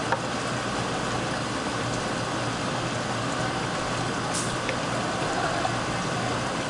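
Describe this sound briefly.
Steady background din of a fish market: an even hiss with a low, constant machine hum, like pumps and running water, broken by a few light clicks.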